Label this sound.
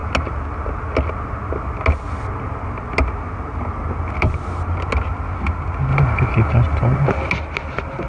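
pliers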